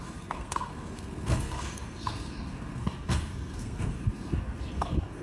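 A horse's hooves stepping onto a horse trailer's loading ramp: a series of irregular knocks and thuds, the loudest about one and a half seconds in.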